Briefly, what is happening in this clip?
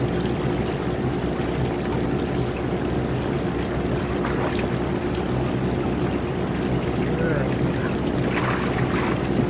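Water pouring and running steadily during a dog's bath.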